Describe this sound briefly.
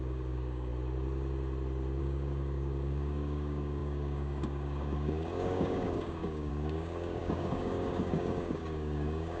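Off-road 4x4's engine climbing a rocky step.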